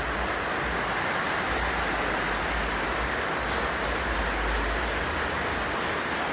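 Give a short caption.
A steady, even rushing noise with a low rumble coming and going underneath.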